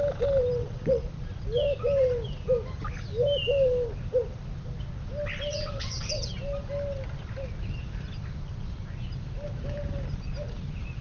Luttons, UK - starling calls soundscape ...
starling calls soundscape ... purple panda lavaliers clipped to sandwich box to olympus ls 14 ... crow ... collared dove ... house sparrow ... blackbird ... dunnock ... robin ... wren ... blue tit ... jackdaw ... recorded close to bird feeders ... background noise ...
Malton, UK, 26 December, ~08:00